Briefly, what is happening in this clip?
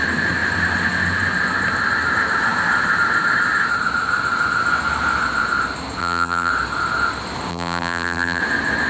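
A chorus of frogs calling at night: a dense, continuous high trilling that holds steady, its pitch stepping between two close bands now and again, with a fainter steady higher tone above it.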